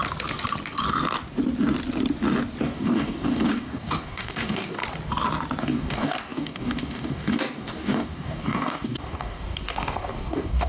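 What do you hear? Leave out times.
Close-up chewing and biting of chalk.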